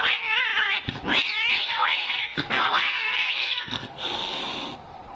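An angry domestic cat caterwauling in a loud string of short, wavering yowls for about four and a half seconds, then a short hiss.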